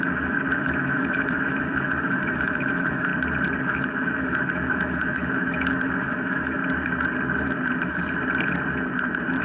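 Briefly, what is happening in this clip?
Steady rolling drone of a dog-drawn rig's wheels on a tarmac path, with scattered light knocks.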